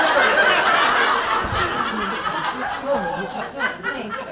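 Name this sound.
audience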